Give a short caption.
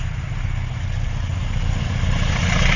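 Diesel locomotive hauling passenger coaches approaching along the line. Its engine rumble grows steadily louder.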